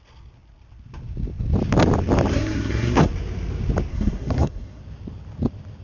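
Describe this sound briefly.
Engine of a Chevy Blazer-based 4x4 truck running and revving as it drives in loose sand, the pitch rising and falling.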